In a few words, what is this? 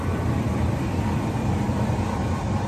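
rumble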